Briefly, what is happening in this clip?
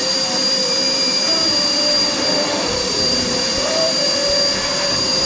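Canister vacuum cleaner running steadily as its floor nozzle is pushed over a carpet: a constant rushing hiss with a high, steady motor whine.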